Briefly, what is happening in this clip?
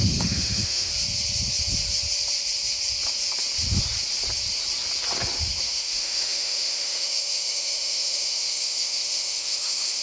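A steady, high, dense chorus of cicadas.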